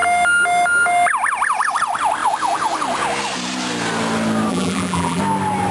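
Police car siren: a two-note hi-lo alternation that switches about half a second in to a fast yelp, then gives way to a slow falling wail. A vehicle engine grows louder under it in the second half.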